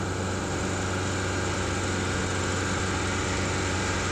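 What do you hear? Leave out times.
Long-tail boat engine running steadily at speed, with water rushing past the hull.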